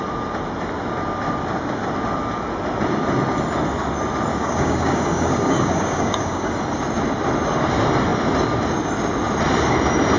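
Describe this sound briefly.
R160A subway train running along an elevated steel structure, growing louder as it approaches and passes.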